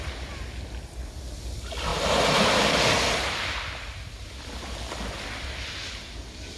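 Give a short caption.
Small waves breaking on a pebble beach and washing back over the stones.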